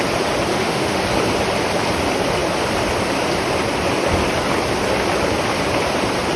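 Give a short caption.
River water flowing steadily, a constant even rush with no let-up.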